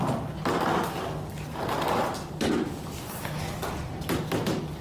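Metal-legged tabletop stands being lifted and set down on tables: a handful of separate knocks and clatters, one about a second in, one midway and a cluster near the end.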